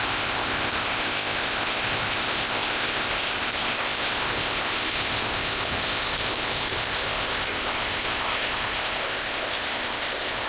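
Fast-flowing creek rushing over rocks, a steady, even hiss of water. One sharp click near the end.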